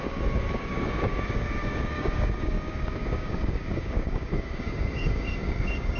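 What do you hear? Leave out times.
Wind rushing over the microphone of a Veteran Sherman electric unicycle ridden at high speed.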